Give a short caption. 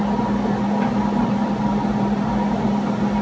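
Steady electrical hum from a running appliance, with a fainter higher tone over an even background hiss; nothing else stands out.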